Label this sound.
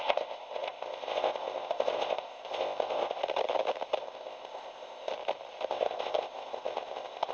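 static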